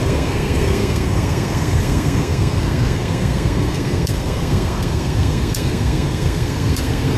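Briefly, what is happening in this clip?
Feathered shuttlecock being kicked back and forth in a đá cầu rally.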